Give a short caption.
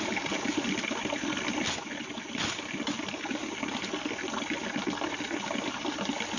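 Steady rushing of water from a forest stream and waterfall.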